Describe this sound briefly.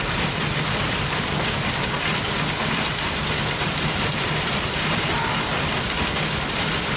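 Concrete mixer truck running while wet concrete pours down its chute into foundation forms: a steady rushing noise over the truck's low, even engine hum.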